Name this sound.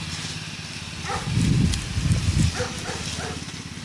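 dog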